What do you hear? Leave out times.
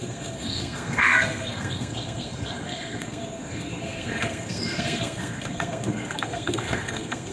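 A flock of house crows and house sparrows feeding together.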